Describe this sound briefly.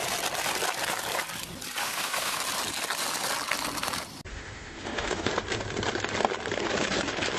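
Stacked aluminium foil trays crinkling and crushing under a car tyre: a dense run of crackles and metallic crunches.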